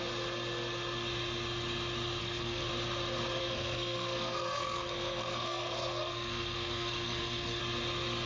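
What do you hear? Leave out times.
Small lathe motor running with a steady hum while a deer antler pen blank is worked on it, with a shifting scraping sound and a few brief louder bumps.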